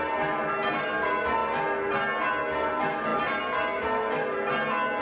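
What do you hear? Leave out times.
A ring of six church bells, tenor 8-3-22 cwt tuned to G, being rung full circle in changes. The strikes come in a steady, unbroken stream, heard from the ringing chamber beneath the bells.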